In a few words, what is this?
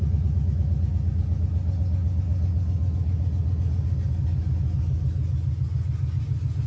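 car engine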